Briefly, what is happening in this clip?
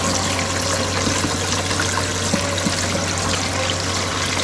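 Desert Fox spiral gold-panning wheel running: water from its spray bar splashes over the turning spiral and pours off its edge into the tub below, with a steady low hum underneath.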